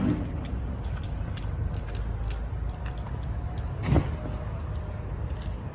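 A cat chewing wet cat food, with irregular small wet clicks, over a steady low rumble. A single dull thump about four seconds in is the loudest sound.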